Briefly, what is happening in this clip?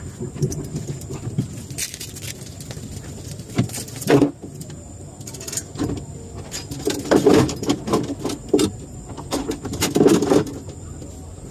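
Fishing rods, reels and tackle being handled in a small boat.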